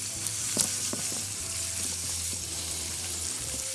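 Egyptian sausages and garlic cloves sizzling steadily in hot oil in a frying pan, with a silicone spatula stirring and lightly knocking against the pan a couple of times in the first second.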